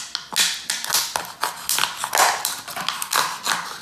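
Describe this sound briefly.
Thin plastic water bottle being cut with a small pocket knife: the blade punctures and saws through the wall with quick, irregular crackling clicks and crinkles, in bursts with short pauses.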